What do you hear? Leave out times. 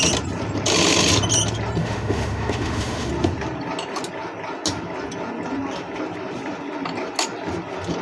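Sewing machine stitching kurta fabric in runs.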